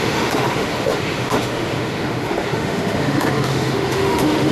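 Several sharp clicks of a ladle knocking against the batter pots as martabak batter is scooped up and poured back, over a steady hum of street traffic.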